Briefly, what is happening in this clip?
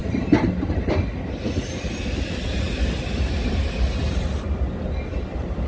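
Metra bilevel commuter cars rolling past on the track: a steady low rumble of wheels on rail with clatter over the joints and a few brief high-pitched wheel squeals.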